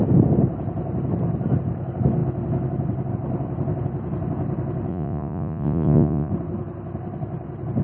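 Steady hum of a running engine, with wind buffeting the microphone in gusts, strongest around five and a half seconds in and near the end.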